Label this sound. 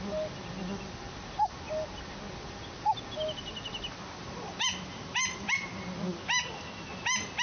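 cuckoo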